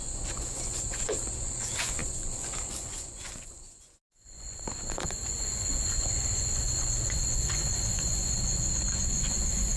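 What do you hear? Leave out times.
Insects trilling steadily in a high, even buzz, with scattered light taps and a low rumble.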